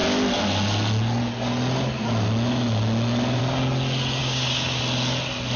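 Race trucks' diesel engines revving hard at the drag-race start line, held at a steady high pitch with a brief dip about one and a half seconds in. From about three and a half seconds in, a hissing tyre noise joins as one truck does a burnout. The engine note drops away near the end.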